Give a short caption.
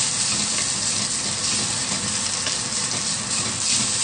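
Fried rice with green chillies, garlic and rebon (tiny dried shrimp) sizzling steadily in a stainless-steel wok while a wooden spatula stirs and turns it, with a few light clicks of the spatula against the metal. The flame is too high.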